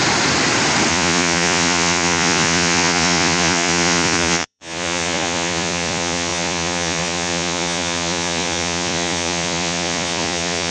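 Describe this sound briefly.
Steady rush of a small waterfall pouring over rock ledges into a pool.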